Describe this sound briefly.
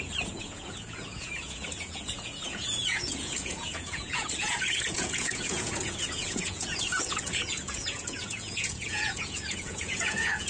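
A flock of Kampung Unggul Balitbangtan (KUB) chickens clucking, with many short calls overlapping.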